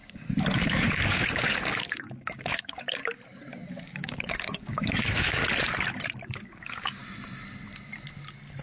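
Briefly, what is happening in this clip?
Scuba diver breathing through a regulator underwater.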